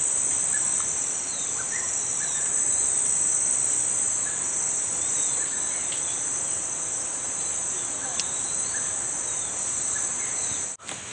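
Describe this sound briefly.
Steady high-pitched chorus of forest insects, one continuous even buzz.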